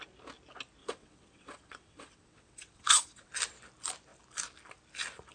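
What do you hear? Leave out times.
Close-up eating sounds: wet chewing and crisp crunches of biting into raw green vegetables with spicy papaya salad.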